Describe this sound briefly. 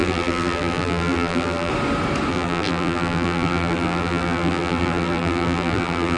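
Steady machine drone from a 2,000-watt laser cutting machine and its running equipment.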